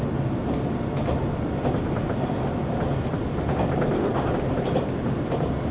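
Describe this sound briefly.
Train running along the track, heard from inside the carriage.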